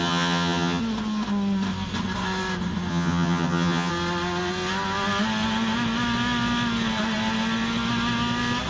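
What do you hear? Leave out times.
A race car's engine heard from inside the cockpit at racing pace. Its pitch climbs under throttle and drops sharply at gear changes and braking, over and over as the car laps the circuit.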